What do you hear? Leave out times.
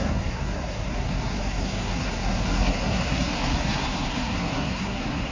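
After a brief cut to silence, a car running along a wet, slushy street.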